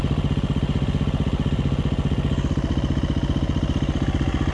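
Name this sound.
dirt bike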